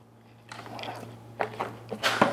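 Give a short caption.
Plastic epoxy pails and their snap-on lids being handled and pried open: irregular crackling clicks and snaps that grow louder after a quiet start, over a steady low hum.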